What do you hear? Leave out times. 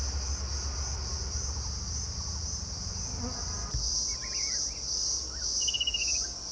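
Steady, high, rapidly pulsing drone of insects.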